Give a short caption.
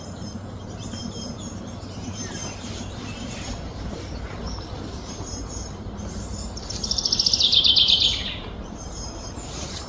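Birds chirping and calling.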